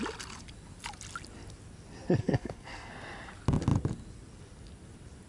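A small hooked perch splashing at the surface as it is reeled to the boat and swung out of the water, with two short loud splashes about two and a half and three and a half seconds in.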